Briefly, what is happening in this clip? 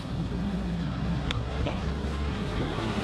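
Street traffic noise: a steady low vehicle engine rumble.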